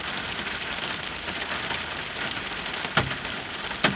Ypsilanti, MI - rain in car
3 April 2018, 20:30